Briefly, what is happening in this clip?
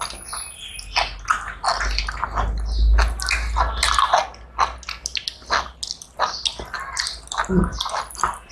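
Close-up eating sounds: chewing with many short sharp smacks and clicks, and rice being mixed with curry by hand on steel plates.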